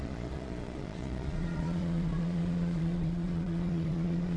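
Cabin noise of a Boeing 737-700 taxiing, its CFM56 jet engines running at taxi power: a steady low hum over a broad rumble, getting a little louder about a second in.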